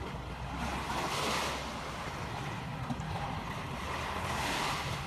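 Small sea waves washing onto a sandy beach, swelling twice, about a second in and again near the end, over a low rumble of wind on the microphone.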